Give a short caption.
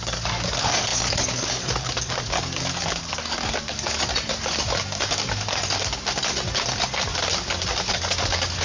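Team of Clydesdale draft horses walking on asphalt, their shod hooves clip-clopping in a dense, continuous clatter of many overlapping strikes.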